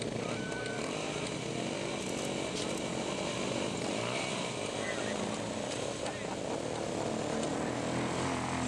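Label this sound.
motorcycle engine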